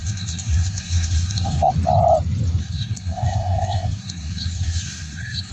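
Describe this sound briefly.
Spotted doves cooing.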